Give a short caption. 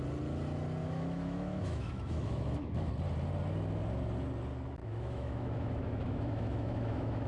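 A 602 Sportsman dirt-track car's V8 crate engine heard from inside the cockpit.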